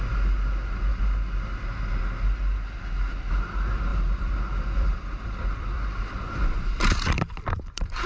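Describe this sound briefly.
Motorcycle riding in traffic, heard from an onboard camera as a steady rumble of road and wind noise.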